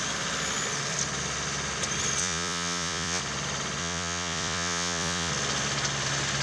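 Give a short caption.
Tractor engine running steadily under load, driving a rear rotary tiller whose blades churn through the soil while a mounted seed drill sows wheat. A continuous, loud mechanical hum with a rough rattling layer over it.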